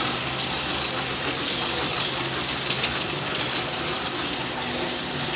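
Bicycle chain and drivetrain running steadily as the pedal is cranked by hand, spinning the rear wheel.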